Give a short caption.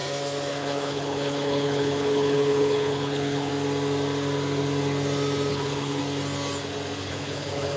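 CNC router's spindle and cutter routing through polycarbonate sheet: a steady multi-tone machine whine over a rushing hiss, with the tones shifting in pitch a few times as the cut goes on.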